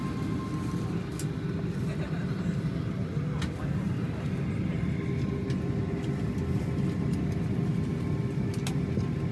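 Steady low rumble of an airliner cabin while parked at the gate, with faint passenger voices and a couple of sharp clicks.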